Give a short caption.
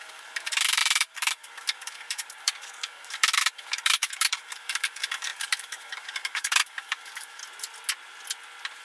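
Dense run of small clicks, rattles and knocks from hand tools and wood as a wooden shipping crate is dismantled.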